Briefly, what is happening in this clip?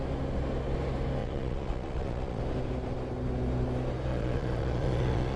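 Motor scooter riding at a steady cruising speed: a steady engine hum under a rough, fluttering wind rush on the microphone.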